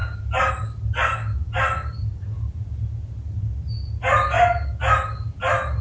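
Puppy barking in a tantrum: a run of sharp barks about twice a second, a pause of roughly two seconds, then another run of barks.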